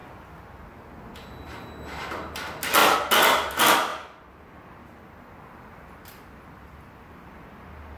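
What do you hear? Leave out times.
Cordless drill driving screws into a wooden window frame in short bursts.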